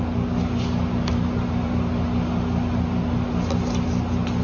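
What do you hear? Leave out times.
Steady low electrical hum in a small room, with light clicks and taps from a computer mouse and laptop keyboard.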